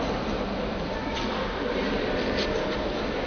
Madrid, Parque del Retiro, Crystal Palace - trailer instalation
(binaural) airy ambience of the Cristal palace. perplexed visitors looking at and discussing an art installation located in the middle of the hall.
30 November 2014, 15:17